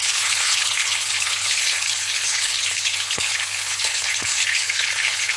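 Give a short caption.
Food frying in a sac tava, a wide, shallow steel pan: a steady dense sizzle with fine crackles that slowly dies down.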